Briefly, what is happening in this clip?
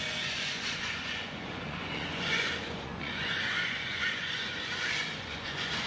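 1/10-scale rear-wheel-drive RC drift car (MST FMX 2.0 LCG, Team Powers 10.5T brushless motor, shaft drive) on the move: the motor and drivetrain whir while the tyres slide and scrub across the track surface. The sound rises and falls as the car drifts through the corners.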